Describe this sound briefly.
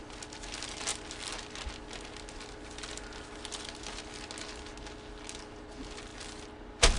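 Clear plastic bag around a jersey crinkling and crackling as it is handled.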